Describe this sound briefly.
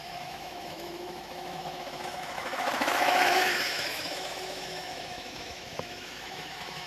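Hornby OO gauge Pacer twin railbus model running laps on its track.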